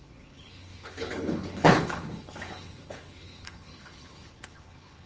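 A rustling clatter of a steel spanner being picked up and handled, loudest in a single knock about one and a half seconds in. Then a few light, sharp metallic clicks about a second apart as the spanner is fitted onto a brass jet in an aluminium motorcycle carburettor body and worked.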